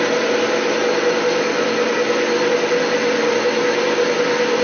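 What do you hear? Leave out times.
Metal lathe running steadily while turning a steel shaft between centres with a high-speed-steel finishing tool: a constant mechanical whine and hum from the machine.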